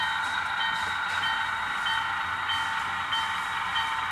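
HO-scale model train running: a steady whirr from the locomotive and wheels on the track, with a faint short high note repeating about every two-thirds of a second and a low hum underneath.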